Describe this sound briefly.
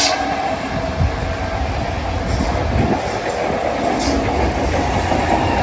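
A high-speed passenger train passing.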